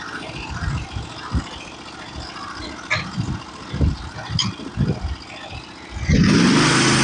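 Norwood HD36v2 bandsaw mill's engine idling, with irregular low knocks from the carriage and head being worked. About five and a half seconds in, the engine is throttled up to cutting speed with the blade running, loud, easing off near the end.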